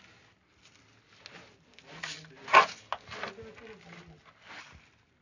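Irregular rustling and scraping noises, loudest about two and a half seconds in, with a low voice faintly in the background.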